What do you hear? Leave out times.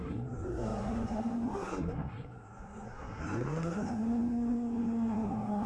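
Brushless motors and propellers of a 6S FPV freestyle quadcopter on FPV Cycle Imperial 2406 motors, heard through its onboard camera, whining with a pitch that follows the throttle.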